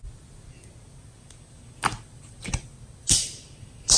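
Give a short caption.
Dish soap and Listerine slime being poked and pressed with a finger in a small plastic container, giving about six sharp sticky clicks and pops.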